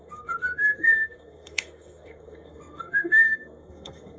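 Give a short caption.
African grey parrot whistling three short phrases, each climbing in little steps.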